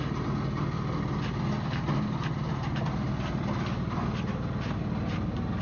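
Boat engine running steadily with a low, even hum, a scatter of light clicks over it.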